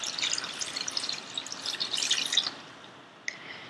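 Water poured from a pitcher splashing onto sliced oranges in a stainless steel pot, stopping about two-thirds of the way through; a faint click near the end.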